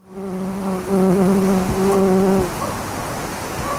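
A bee buzzing in flight, a steady low hum that grows louder about a second in and cuts off suddenly about two and a half seconds in, leaving only faint background ambience.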